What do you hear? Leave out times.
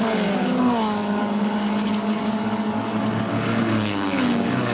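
Small-engined classic racing cars, Minis among them, running hard and passing one after another.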